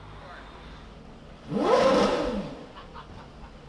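A car passing by on the street with a short burst of engine revs about two seconds in, the pitch rising and then falling as it goes past, over a low steady hum.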